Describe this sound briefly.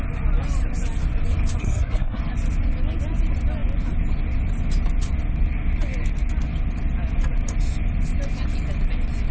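Cabin noise of an SJ X2000 high-speed train at speed.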